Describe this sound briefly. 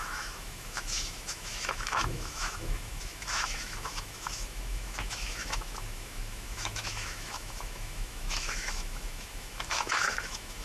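Paperback book pages being handled and turned by hand.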